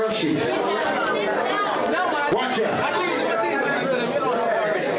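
Loud, overlapping chatter of many voices in a crowded room, with people talking over one another.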